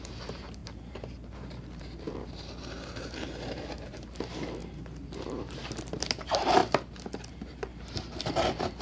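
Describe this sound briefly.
Folding knife cutting and peeling the clear plastic wrap off a cardboard box: plastic film crinkling and tearing.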